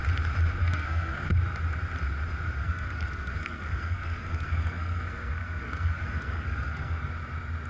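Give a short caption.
Snowmobile running steadily at trail speed, heard from on board: a continuous low engine drone with a steady higher whine over it. A few sharp knocks break through.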